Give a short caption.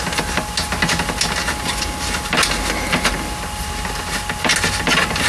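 Fingers screwing a coaxial cable's F-connector onto the threaded coax port on the back of a cable modem: irregular small clicks and scrapes, with a couple of louder clicks.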